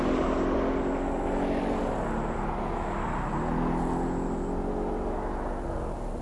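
Audi RS 6 Avant (C7)'s 4.0 TFSI twin-turbo V8 accelerating away after passing by, fading into the distance. The engine note climbs, dips about one and a half seconds in, climbs again, then eases off near the end.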